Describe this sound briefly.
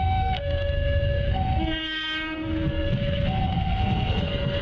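Ex-JR 205 series electric commuter train passing close by in heavy rain.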